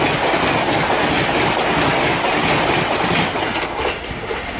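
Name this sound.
train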